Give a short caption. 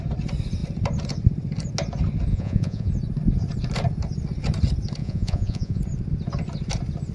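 A small engine running steadily, a low rumble throughout, with scattered clicks of a rubber hose being worked onto a carburettor inlet and birds chirping.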